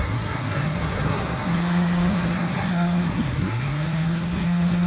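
Engine of a dolphin-shaped Seabreacher watercraft running at speed over a rush of water, with one steady note. About three and a half seconds in the note drops sharply and comes straight back up as the craft dives and throws up spray.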